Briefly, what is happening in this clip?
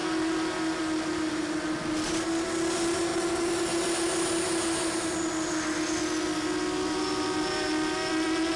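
Blackout Mini H quadcopter's electric motors and propellers running with a steady high whine, recorded from on board.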